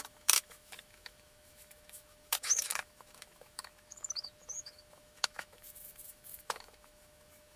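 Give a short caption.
Plywood model parts clicking and knocking as they are handled and fitted together on a workbench.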